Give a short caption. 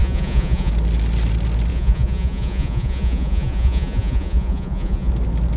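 Car interior noise at highway speed: a steady low engine and road rumble, with rain hitting the windshield.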